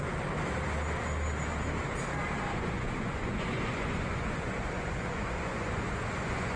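Steady city road traffic noise from buses and cars on the road below, with a stronger low engine rumble between about a half and one and a half seconds in.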